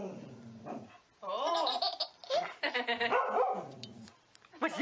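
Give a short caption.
A baby laughing hard in three long bursts as a golden retriever runs back and forth past it, with a dog barking among the laughter.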